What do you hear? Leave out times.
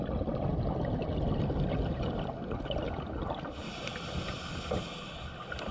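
Scuba diver breathing through an open-circuit regulator underwater.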